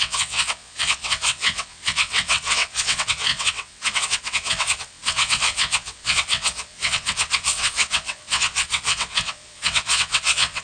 Sound effects > Other mechanisms, engines, machines
Slow Methodical Typing
Slow and methodical typing on a mechanical keyboard. Recorded using a Pyle PDMIC-78